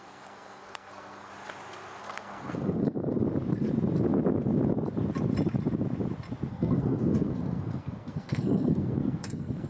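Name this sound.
wind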